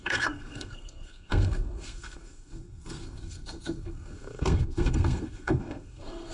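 Work-handling noises: two sharp knocks, about one and a half and four and a half seconds in, the second the louder, with lighter clicks and rustling between them.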